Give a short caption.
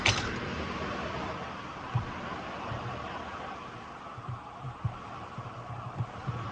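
Handling noise from a hand tool and a wooden block.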